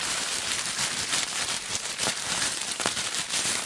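Shiny green gift wrap crinkling and crackling as it is unwrapped and handled, a dense, steady stream of small crackles that trails off near the end.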